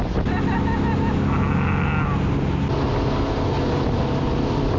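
Twin Suzuki outboard motors running at cruising speed, a loud steady drone, with wind buffeting and the rush of the wake. It cuts off suddenly a little after four and a half seconds in.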